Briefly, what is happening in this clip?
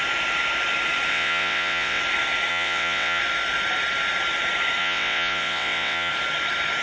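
Wagner HT400 heat gun switching on and running steadily, a rushing fan hiss with a steady high whine. It is blowing over freshly poured clear epoxy resin to smooth it and pop the bubbles.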